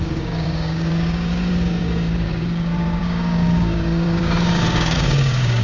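Nissan 350Z drift car's engine held at steady high revs while it slides with the rear tyres spinning. About four and a half seconds in there is a brief rush of noise and the revs drop.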